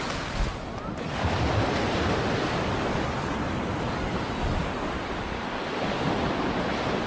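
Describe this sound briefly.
Sea waves breaking on a beach.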